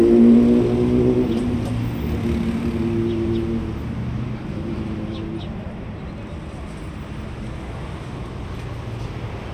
Soundscapes > Urban
Ambience Mexico Street Xochimilco
Ambience in Mexico City in tue Vaqueritos turnaround at the sidewalk with tourist guides from Xochimilco's canal making promotions.
vaqueritos, walla